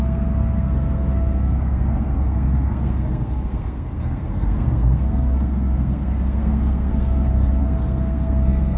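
A houseboat's engine running steadily under way, a low rumble with a steady hum above it, with water washing along the hull.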